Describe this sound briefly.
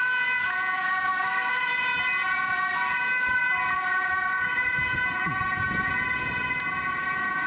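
Dutch ambulance's two-tone siren alternating between a high and a low note, the ambulance driving past and away.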